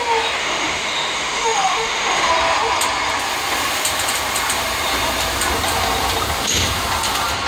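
Low, steady running rumble inside the car of an Odakyu 4000 series electric train on the move, with a single sharp knock about seven seconds in.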